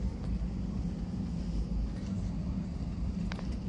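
Steady loud rumble of an airliner rolling out on the runway after touchdown with its wing spoilers raised, heard from inside the cabin. One sharp click about three-quarters of the way through.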